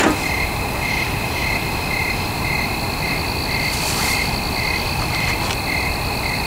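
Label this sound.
cricket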